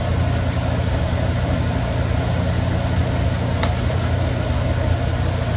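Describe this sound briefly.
A steady low machine hum, with a few faint clicks of small metal reel parts being handled.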